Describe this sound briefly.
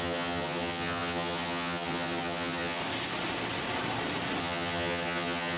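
A Park Fusion bridge saw's diamond blade cutting a miter in stone under a water spray.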